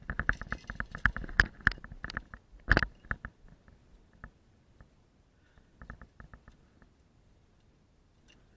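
Clicking and rattling of rappel hardware (carabiners and a rescue-8 descender on the rope) during a descent: rapid clicks for about three and a half seconds, then a few scattered clicks about six seconds in.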